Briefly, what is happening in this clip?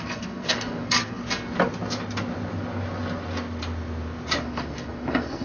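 Small Magic Chef microwave oven running with a steady hum while a string of candy-corn Christmas lights inside arcs and crackles under the microwaves.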